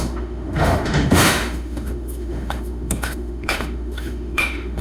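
Metal spoon stirring dry chickpea flour in a stainless steel bowl. A few soft scraping swishes come first, then the spoon clinks against the bowl about twice a second, each clink with a short ring.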